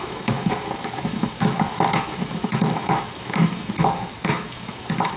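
A thin hook pick working the pins of a pin-tumbler lock under tension: a dozen or so sharp, irregular metallic clicks and taps as the pins are lifted and set.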